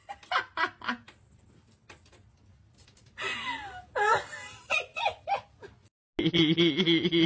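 A person giggling and laughing in short bursts, with quiet gaps between them. Near the end it cuts to a louder, steadier pitched sound.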